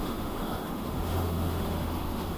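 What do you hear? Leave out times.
Irisbus Citelis 12 city bus standing with its engine idling: a steady low drone whose pitch slowly rises and falls at times, with a few short clicks.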